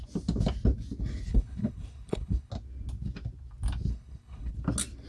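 WorkPro 12-in-1 ratcheting screwdriver clicking faintly and irregularly as it is turned by hand, driving a screw into a block of wood.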